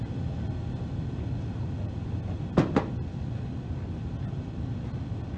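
Steady low rumble and hiss of a recorded air traffic control radio channel between transmissions, with two short sharp clicks about two and a half seconds in.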